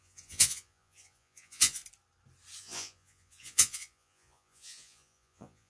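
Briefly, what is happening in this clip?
Burlap mesh petals being worked by hand with a hot glue gun.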